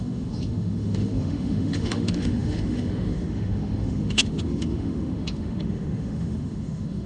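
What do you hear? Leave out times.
Steady low outdoor rumble, with a few light plastic clicks from a hand handling an action figure and its clear stand.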